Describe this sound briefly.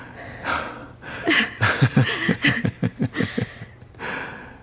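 Soft, breathy chuckling and breathing from a person, coming in short runs of quick pulses with breaths between.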